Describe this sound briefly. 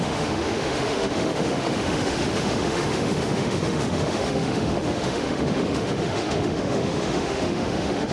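Autorack freight cars rolling past at close range: the steady, loud noise of steel wheels running on the rails, with the rattle of the cars.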